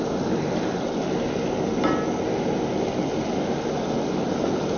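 Browned onions in a little water sizzling and bubbling at a boil in an aluminium pot, stirred with a wooden spoon, with one light knock about two seconds in.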